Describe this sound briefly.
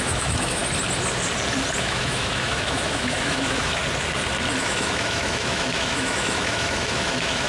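Outdoor lakeside ambience: a steady rushing noise like running water.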